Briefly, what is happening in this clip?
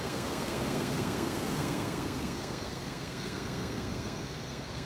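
Sea waves breaking on a beach.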